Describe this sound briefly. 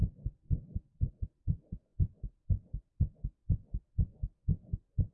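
A man's heartbeat recorded close up: a steady, even rhythm of low lub-dub thuds.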